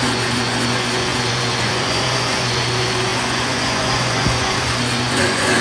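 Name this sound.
angle grinder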